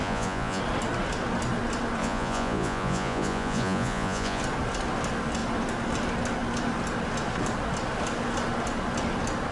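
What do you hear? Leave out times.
Mechanical laboratory stopclock ticking quickly and evenly as it runs.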